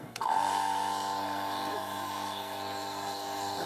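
A switch clicks about half a second in and a GSPSCN 12-volt portable tire inflator (air compressor) starts and runs with a steady electric hum, air blowing freely out of its hose, which is not yet attached to a tire.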